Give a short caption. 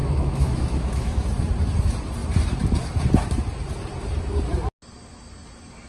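Street ambience at a shop doorway: a steady low rumble with indistinct voices in the background.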